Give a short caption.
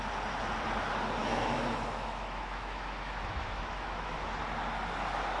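Heavy highway traffic passing close by: a steady rush of tyre and engine noise as cars go past in the next lane, with the tow truck's own engine humming low underneath.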